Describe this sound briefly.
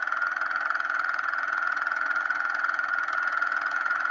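Steady, unchanging mechanical whir of a film projector running, with a strong high-mid hum and no other events.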